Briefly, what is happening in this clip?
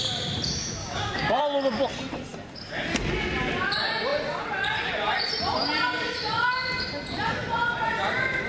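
Basketball game in a gymnasium: a ball bouncing on the hardwood court, many short high sneaker squeaks, and players and spectators calling out, all echoing in the hall.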